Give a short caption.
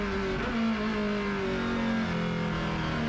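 Holden Torana touring car's V8 engine heard from inside the cabin at racing speed, the revs climbing and dropping in steps through gear changes and braking.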